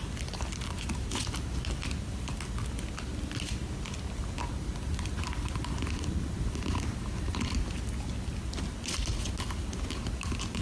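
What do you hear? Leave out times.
Beagle puppy chewing a hollow plastic whiffle ball, his teeth cracking and crunching the plastic in soft, irregular clicks, some sharper than others, as the ball is shredded into pieces.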